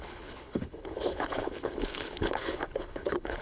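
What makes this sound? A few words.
grass rustling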